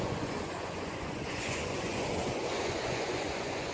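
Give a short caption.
Small sea waves breaking and washing up on a sandy beach.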